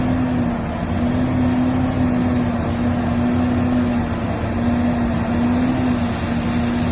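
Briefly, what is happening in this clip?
Diesel engine of a large Komatsu hydraulic mining excavator running under load, a steady drone whose pitch rises and dips slightly as the machine works.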